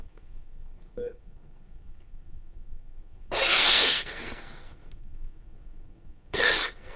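A man crying without words: a short catch in the voice about a second in, then a long, heavy sobbing breath about three seconds in and a shorter one about six seconds in.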